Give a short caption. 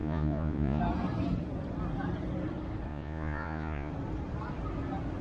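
Outdoor crowd chatter over a steady low rumble of vehicle engines.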